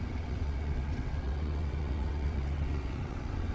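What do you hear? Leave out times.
Scania semi-truck driving, heard from inside the cab: a steady engine drone with tyre and road noise.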